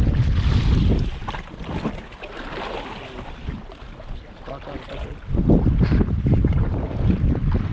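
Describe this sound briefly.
Wind buffeting the microphone on a small boat at sea, with the wash of the water underneath.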